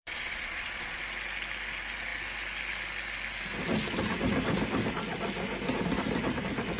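Chicken pieces in a thick sauce sizzling in a frying pan, a steady hiss that starts suddenly about half a second in. From about three and a half seconds in, the sauce bubbles and pops busily for several seconds, then settles back to the hiss.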